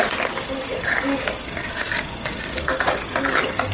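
Light handling noises: soft rustles and small scattered taps and clicks as silicone baking moulds are picked up and shuffled, with a sharper click about a third of a second in.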